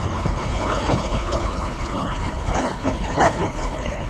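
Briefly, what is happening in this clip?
Loud, steady road noise of cars driving on a street, heard from inside a moving car.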